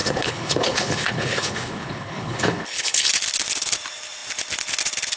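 Scissors cutting through a sheet of paper along a traced outline: a few light clicks and paper handling at first, then from about halfway in a quick run of crisp snips and paper rustle.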